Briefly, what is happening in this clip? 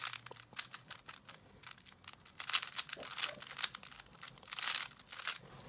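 Plastic 3x3 speedcube being turned fast in a speed solve, its layers giving faint quick clicks and clacks in uneven flurries.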